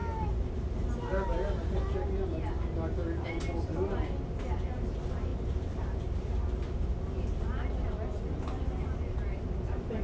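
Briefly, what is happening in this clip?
Steady low rumble and hum of an Amtrak passenger train running, heard from inside the coach, with indistinct chatter of other passengers over it.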